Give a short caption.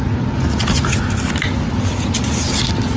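Plastic-bagged graded comic slabs being handled in a cardboard box packed with crumpled kraft paper.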